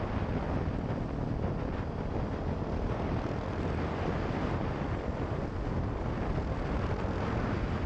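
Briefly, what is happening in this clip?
KTM 690 SMC R single-cylinder engine with a Sebring exhaust and no dB-killer, running steadily under way, heard on board with heavy wind noise over the microphone.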